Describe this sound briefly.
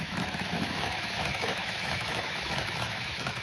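Hornby OO gauge class 800 Azuma model train running on the layout's track, its wheels and motor making a steady rushing rumble over the rails. The sound rises and falls several times as the train passes close and draws away.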